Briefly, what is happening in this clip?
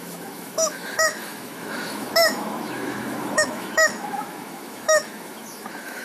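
Rubber screaming chicken dog toy squeezed again and again, giving about a dozen short squeaks at irregular intervals.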